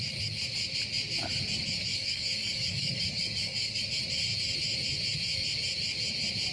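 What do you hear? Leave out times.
A dense, steady chorus of insects, high-pitched and unbroken.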